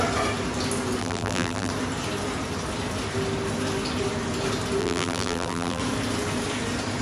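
Steady rush of water circulating in a cold plunge tub, with the hum of its pump running; faint steady tones sit underneath.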